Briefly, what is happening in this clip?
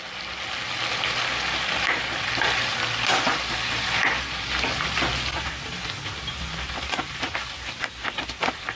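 Chicken, potatoes and tomatoes sizzling in a non-stick frying pan while a spatula stirs them, with frequent scrapes and taps against the pan.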